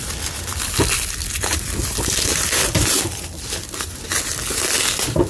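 Clear plastic packaging crinkling and rustling irregularly as hands pull it off a foam seat pad.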